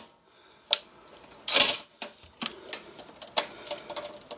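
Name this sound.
power driver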